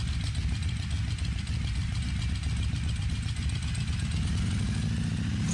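Feuling W3 motorcycle's air-cooled three-cylinder W engine (a Harley V-twin with a third cylinder added) idling steadily, then revved once near the end.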